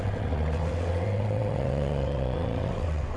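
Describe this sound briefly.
Triumph Legend 900 three-cylinder motorcycle engine accelerating.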